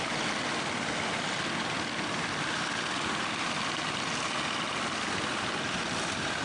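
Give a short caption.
Engine of a wooden fishing boat running at speed, heard through a steady wash of wind and waves.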